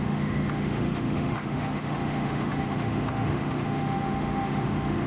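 An engine idling steadily, a low even hum with a few faint knocks over it.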